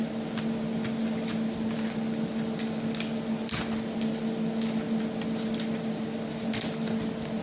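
Steady low electrical hum over faint room noise, broken by a few sharp clicks; the loudest click comes about three and a half seconds in and another about six and a half seconds in.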